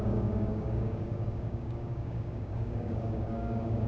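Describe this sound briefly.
A small group of classmates singing a held chord that fades slowly under the conductor's diminuendo.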